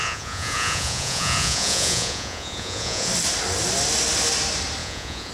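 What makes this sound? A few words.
bird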